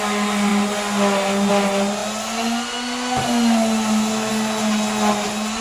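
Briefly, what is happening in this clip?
Handheld electric sander running against a wooden board. Its motor hum is steady, with the pitch wavering slightly now and then as it is pushed along the wood.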